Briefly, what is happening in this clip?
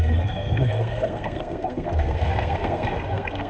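Scuba divers' exhaled bubbles heard underwater.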